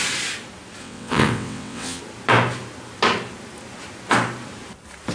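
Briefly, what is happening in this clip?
Foley performed in a real bathroom.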